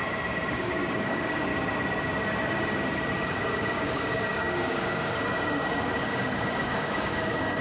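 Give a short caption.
E5 series Shinkansen train pulling away from the platform.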